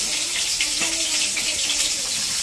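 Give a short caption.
Pieces of katla fish frying in hot oil.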